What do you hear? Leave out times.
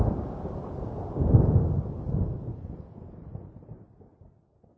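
A thunderclap that starts suddenly with crackling.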